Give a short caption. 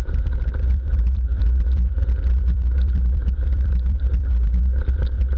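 Mountain bike riding fast down a wet gravel track, heard through a handlebar-mounted GoPro Hero3: a loud, steady low rumble of wind and tyres, with faint scattered ticks.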